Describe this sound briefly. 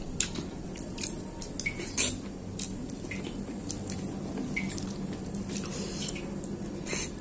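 A person eating khichdi and goat curry with her fingers: faint, wet chewing and mouth smacks, with scattered short clicks at irregular intervals.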